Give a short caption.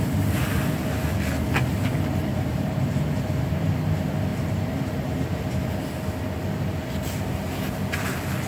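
Steady low rumble with a constant mid-pitched hum underneath, and a few brief taps and rustles as plastic-and-rubber flat sandals are handled.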